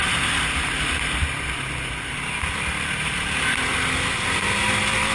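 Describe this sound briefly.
Onboard sound of a quad riding fast on a dirt road: the engine running under throttle beneath a steady rush of wind and tyre noise.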